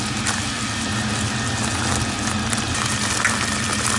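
Creamy sauce bubbling as it simmers in a steel pot while being stirred with a silicone spatula, over a steady low hum. A single short knock comes about three and a half seconds in.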